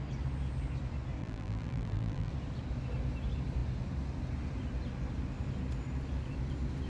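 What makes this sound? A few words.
outdoor ambience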